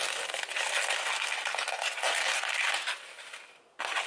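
Plastic cling wrap crinkling and rustling as it is peeled off a store tray of raw tuna. It dies away about three seconds in and starts again just before the end.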